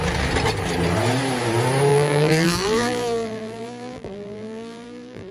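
Rally car passing close at speed with a loud rush of engine and tyre noise, then accelerating away, its engine note climbing steadily in pitch as it fades. Two short, sharp cracks come in the second half.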